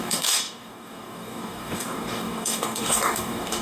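Hands handling a cardboard skate-frame box: a few sharp clicks and one brief scrape in the first half second, then soft, scattered rustling and taps.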